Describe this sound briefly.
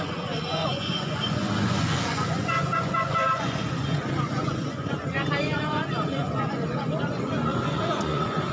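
Busy street traffic: motorcycle and car engines running close by, with a vehicle horn sounding and people talking in the crowd.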